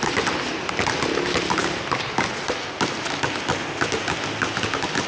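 Several basketballs being dribbled at once on a concrete court: many sharp bounces that overlap with no steady rhythm.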